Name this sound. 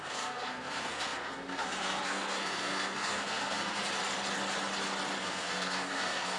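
forge blower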